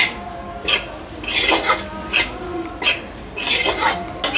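Metal spatula scraping and stirring besan (gram flour) roasting in ghee in a metal kadhai on low heat. It makes a rasping scrape against the pan with each stroke, about eight strokes in quick succession.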